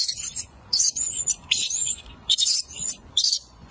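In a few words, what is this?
monkey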